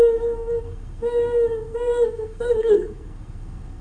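A woman humming in short held notes at nearly one high pitch, four of them, the last dropping off about three seconds in.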